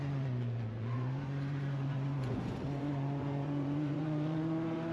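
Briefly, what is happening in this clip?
Mazda Miata race car's four-cylinder engine heard from inside the cockpit, running hard on track.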